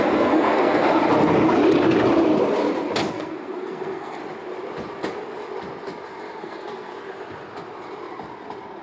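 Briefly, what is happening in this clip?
Wheeled bobsleigh push-start sled rolling on steel rails, a rumble that builds as the crew pushes it off and fades as it runs away down the track.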